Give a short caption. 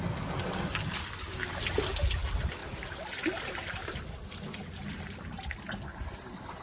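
Elephants drinking at a waterhole: water trickling and splashing from their trunks, with scattered knocks and rustles of the animals moving.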